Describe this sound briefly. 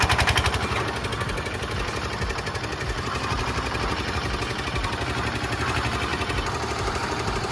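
Kirloskar 12 HP diesel engine on a concrete mixer, just started and puffing smoke.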